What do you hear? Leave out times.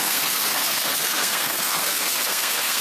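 Heavy rain pouring down in a loud, steady hiss, falling on a corrugated metal roof overhead.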